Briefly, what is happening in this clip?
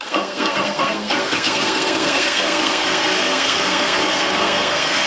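Cordless drill turning a 2-inch hole saw through sheet metal.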